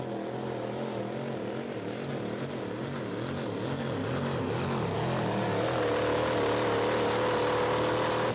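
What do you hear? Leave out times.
Turbocharged diesel pickup engine running under full load while pulling a sled.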